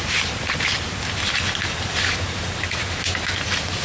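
Foil laminate pouch crinkling faintly as it is slid over a walnut leaf: irregular soft crackles, the sharpest about three seconds in.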